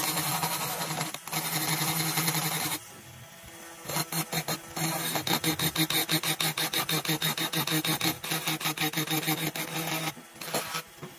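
Cordless 18V brushless rotary tool spinning a tungsten carbide burr against the cast aluminium port of a Predator 212 cylinder head: a steady motor whine over a grinding rasp. It stops for about a second some two and a half seconds in, then grinds on with a fast pulsing rise and fall, and stops near the end after one short last burst.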